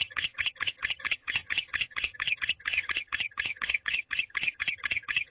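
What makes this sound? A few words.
insect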